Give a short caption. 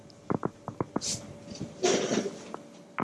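Scattered light taps and clicks from objects and hands being handled close by.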